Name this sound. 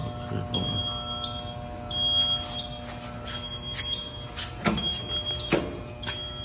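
alarm beeper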